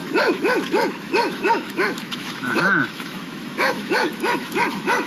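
A dog barking in quick runs, about three barks a second, with one louder, higher bark about two and a half seconds in.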